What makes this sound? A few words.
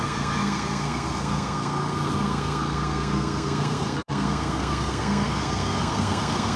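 engine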